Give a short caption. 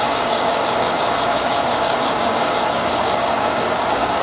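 Milling machine running an indexable end mill that cuts into the face of a chrome-plated 1045 steel pad, with a steady hiss of mist coolant over the spindle and cutting noise.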